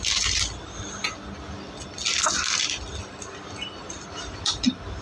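Small clear plastic accessory bag crinkling in the hands as it is handled and opened. There are two short crinkly bursts about two seconds apart, then a few light clicks near the end.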